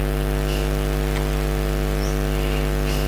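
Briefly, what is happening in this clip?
Steady electrical mains hum, a low drone with a stack of evenly spaced overtones, with a few faint short ticks and chirps above it.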